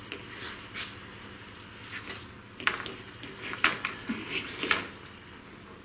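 A handful of cable ends with white plastic multi-pin plugs and a metal round connector rattling and clicking together as they are sorted by hand, with sharper clacks about two and a half, three and a half and four and a half seconds in.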